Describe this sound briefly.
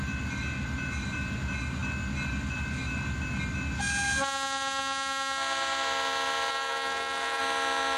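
Approaching diesel freight locomotive running with a steady low rumble.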